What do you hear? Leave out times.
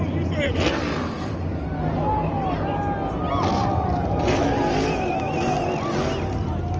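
NASCAR stock car V8 engines running on the track as cars go by, with a crowd of spectators cheering and shouting over them.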